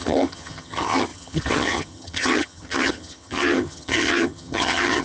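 Cow being hand-milked: streams of milk squirting in rhythmic hissing spurts, about two a second.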